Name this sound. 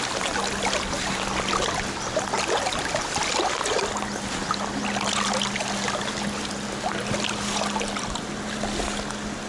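wading footsteps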